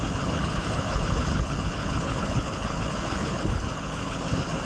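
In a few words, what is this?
diesel engine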